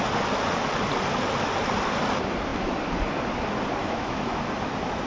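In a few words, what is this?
stream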